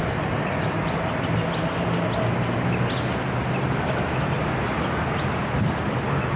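Short, high bird chirps scattered over a steady low background hum, with one brief thump about five and a half seconds in.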